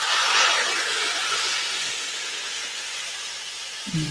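Hot water poured into a kadai of hot fried vegetables, hissing and sizzling as it hits the pan. The hiss is loudest in the first second, then slowly dies down to a steady simmering sizzle.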